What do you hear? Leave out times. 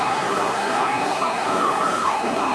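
Several emergency sirens sound over one another, with a steady rush of floodwater beneath them.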